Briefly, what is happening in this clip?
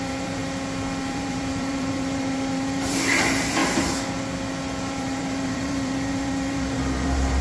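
Doosan DCM 2740 CNC bridge mill powered up and running: a steady machine hum with a constant tone.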